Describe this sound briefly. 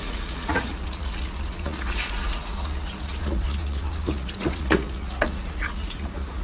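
Saucepan of tomato-based lentil stew cooking on a low gas flame, giving a steady sizzling hiss with a few light clicks.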